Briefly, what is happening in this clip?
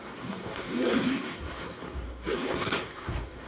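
Fabric rustling and scattered plastic and metal clicks and knocks from a Bugaboo Fox bassinet frame being handled, its fabric cover pulled off the wire and the aluminium tubes moved.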